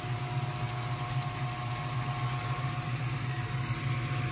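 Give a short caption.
The 5.3-litre LS V8 with a stage 2 cam, swapped into an Oldsmobile Cutlass, idling steadily, heard up close over the open engine bay.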